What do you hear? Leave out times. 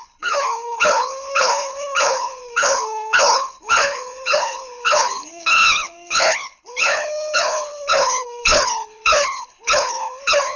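A dog howling in long, wavering held notes.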